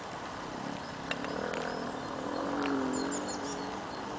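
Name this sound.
footsteps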